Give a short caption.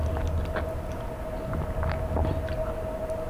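A person chewing and biting mouthfuls of chicken and rice, close to the microphone, with wet mouth sounds and occasional crunches.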